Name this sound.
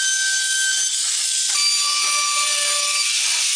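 power tool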